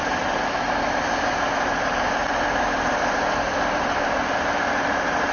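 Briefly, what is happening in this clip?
DB Class 612 diesel multiple unit rolling slowly past, its diesel engines running steadily along with wheel and rail noise.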